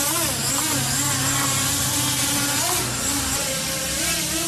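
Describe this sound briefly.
Multilaser Falcon 4K GPS quadcopter drone in flight, its propellers giving a steady buzzing whine whose pitch rises and dips now and then as the throttle changes.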